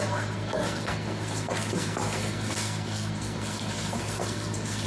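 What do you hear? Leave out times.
Small spoon scooping mayonnaise from a jar and working it into chicken salad in a stainless steel bowl: scattered light clicks and scrapes of the spoon with soft wet sounds, over a steady low hum.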